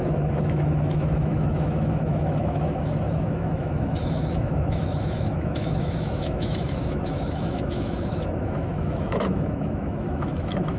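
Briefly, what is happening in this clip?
Aerosol spray-paint can hissing as plastic trim pieces are sprayed black.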